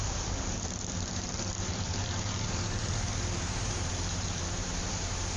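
Steady city traffic rumble with a constant hiss over it.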